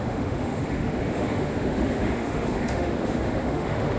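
Steady low background rumble of road traffic, with no distinct event standing out.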